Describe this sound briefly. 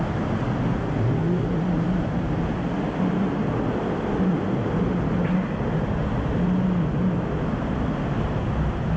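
Waterfall pouring into a plunge pool inside a rock grotto: a loud, steady rush of falling and churning water.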